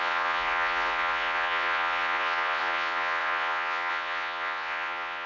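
A steady rushing noise that slowly fades out towards the end.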